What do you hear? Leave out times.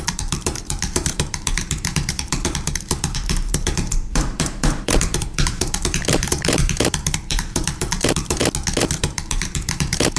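Office clatter of stapler clicks and keyboard taps.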